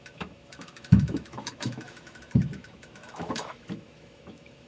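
Irregular knocks and thumps from a boat rod and reel being handled, with a run of rapid ticking from the reel as line is wound in on a hooked fish.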